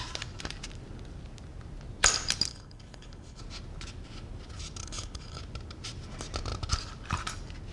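Strips of insulating tape being peeled and pressed onto the edges of an aluminium e-bike controller case, with scratchy rustling and a few sharp clicks; the loudest is a sharp crackle about two seconds in.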